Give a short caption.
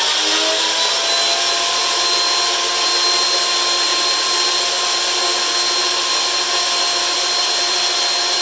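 DeWalt benchtop thickness planer running with a steady pitched whine.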